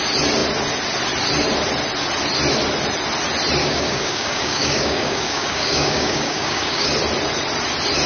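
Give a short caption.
A 630-ton K8538 hot forging crank press running, heard as a loud, steady hissing drone with a faint regular pulse.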